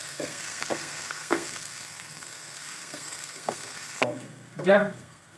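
Chopped onions and whole spices sizzling in oil in a kadai while a wooden spatula stirs them, knocking and scraping against the pan several times. The sizzle cuts off suddenly about four seconds in.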